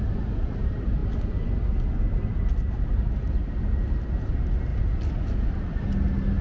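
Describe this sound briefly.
City street traffic: a steady low rumble of passing vehicles.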